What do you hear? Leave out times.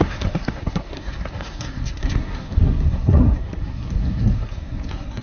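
Horses cantering on loose sand: irregular hoofbeats.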